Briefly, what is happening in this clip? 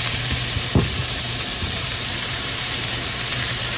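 Sliced pork belly sizzling in oil in a frying pan, stirred with a plastic spatula.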